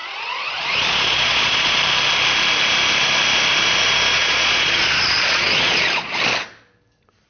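Metabo SB 18 LTX-3 BL Q I cordless drill, in second gear with hammer off, drilling a 10 mm steel drill bit into steel angle iron: the brushless motor spins up with a rising whine, then runs steadily under load with a high whine from the bit cutting the steel, and stops near the end.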